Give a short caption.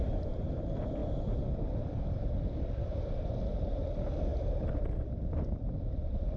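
Steady rumble of wind buffeting the microphone of a camera moving along a road, with road and tyre noise underneath and no clear engine note.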